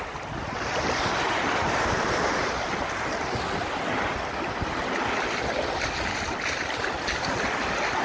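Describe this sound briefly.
Small waves breaking and washing over the edges of a sandbank.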